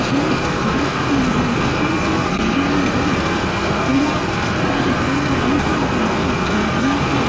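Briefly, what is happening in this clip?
Steady, loud background noise, like traffic, with a voice talking faintly underneath, its words unclear.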